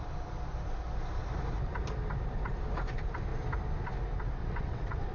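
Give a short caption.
Steady low engine and road rumble inside a semi truck's cab while driving at highway speed.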